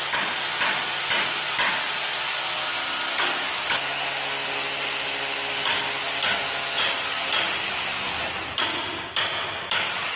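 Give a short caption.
Corded electric drill running steadily as it bores into the stair wall.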